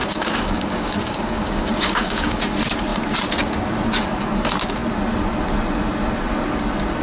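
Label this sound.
plastic bag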